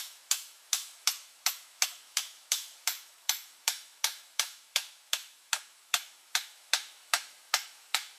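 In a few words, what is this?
striking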